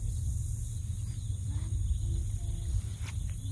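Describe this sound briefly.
Outdoor prairie ambience at dusk: wind rumbling on the microphone over a steady high-pitched chirring of insects, with two faint clicks.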